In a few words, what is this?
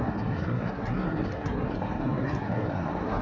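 wind noise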